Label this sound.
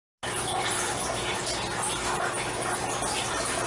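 background noise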